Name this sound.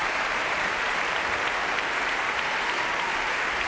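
audience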